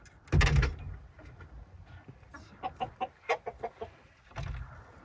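Chickens clucking: a quick run of about eight short clucks in the middle, after a loud clatter about half a second in as the wooden coop door is unlatched and opened.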